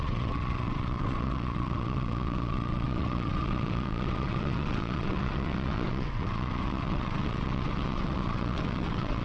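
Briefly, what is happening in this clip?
A vehicle on the move: an engine running steadily under heavy low rumble, its pitch drifting slowly up and down.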